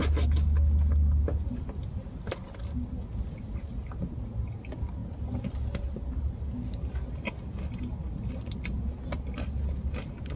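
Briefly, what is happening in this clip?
Eating sounds: a plastic fork clicking and scraping in a plastic takeout container, and chewing.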